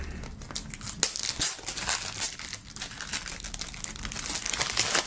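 Plastic shrink-wrap film crinkling as it is peeled and pulled off a CD jewel case by hand: a dense run of irregular crackles.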